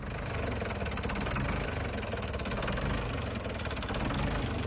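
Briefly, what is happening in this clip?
Nuffield tractor's diesel engine running.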